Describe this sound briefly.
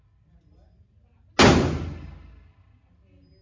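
Revolver shots in an indoor range: about eleven single reports, each with a short ringing echo off the walls.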